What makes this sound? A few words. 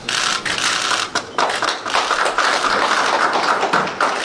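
camera shutter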